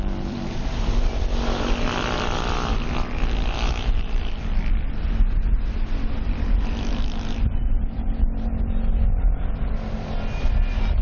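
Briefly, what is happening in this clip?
Small engines of racing katinting boats running hard, their pitch rising and falling as the boats pass.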